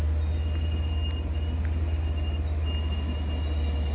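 Long Island Rail Road DM30AC dual-mode diesel locomotive idling, a loud, steady low rumble.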